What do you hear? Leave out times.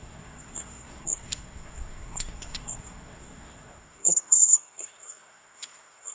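Long-tailed tits calling: bouts of very high, thin whistled notes, some drawn out into short trills, mixed with brief sharp calls.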